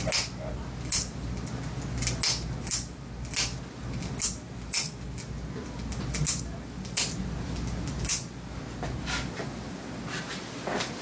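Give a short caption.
A hand grooming tool snipping at a small dog's feet.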